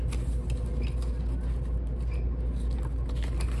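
Paper banknotes being handled and counted by hand: soft, scattered rustles and flicks of paper bills over a steady low background hum.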